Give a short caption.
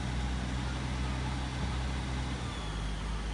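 A river boat taxi's engine running steadily, a low hum with a faint high whine slowly falling in pitch.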